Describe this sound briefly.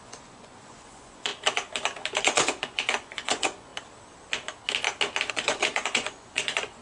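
Typing on the keyboards of a TRS-80 Model 100 and a Tandy Model 102 portable computer.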